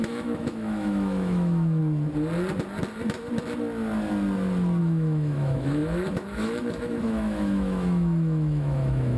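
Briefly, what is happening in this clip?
Opel Corsa OPC's turbocharged 1.6-litre four-cylinder engine revved loudly through a stainless steel exhaust at a standstill.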